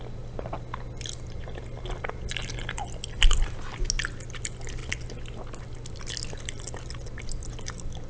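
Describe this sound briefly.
Close-miked chewing and slurping of jajangmyeon (black bean noodles).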